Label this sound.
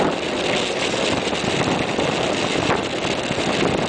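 wind noise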